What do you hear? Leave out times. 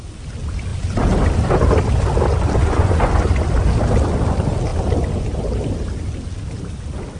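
Rolling thunder.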